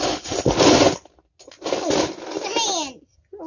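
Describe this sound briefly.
Loose Lego bricks clattering as hands rummage through a plastic tub of pieces, in a few long rattling stretches.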